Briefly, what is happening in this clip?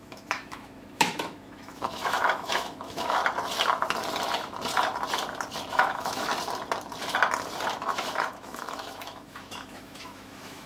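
Soaked chickpeas stirred with a silicone spoon in a hammered metal bowl, rattling and scraping against the metal sides.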